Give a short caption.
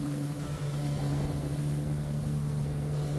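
Jet ski engine running at speed, heard from aboard, a steady drone over the hiss of water.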